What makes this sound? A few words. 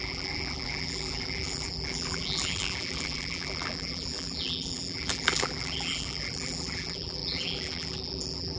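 insects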